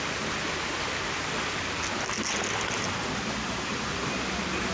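Steady hiss of outdoor background noise, with a short cluster of crackling rustles about two seconds in.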